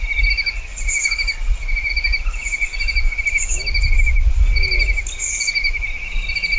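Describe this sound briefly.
Insects chirping in a steady, evenly spaced rhythm.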